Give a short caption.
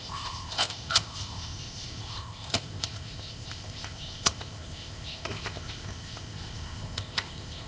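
Sparse, irregular light clicks of a Vespa LX rear drum brake's adjusting nut being twisted clockwise by hand on the brake rod to tighten the brake.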